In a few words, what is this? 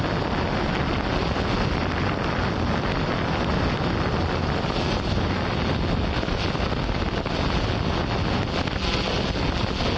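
wind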